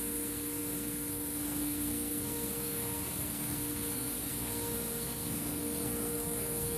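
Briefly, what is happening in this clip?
Pneumatic coffee conveyor running: a 4,800 CFM centrifugal fan blowing coffee through 4-inch PVC pipe, heard as a steady rush of air with a strong high hiss and a steady hum.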